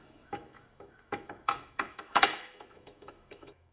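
Irregular clicks and knocks of the Porter-Cable OmniJig's stabilizer bar and clamps being set back in place and locked down on the metal jig, about a dozen in all, the loudest about two and a half seconds in.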